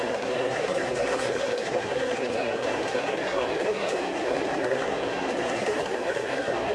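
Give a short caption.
Empty freight train of sulphur cars rolling past slowly on jointed or welded track: a steady, loud rolling rumble of wheels on rail with a sustained humming tone running through it.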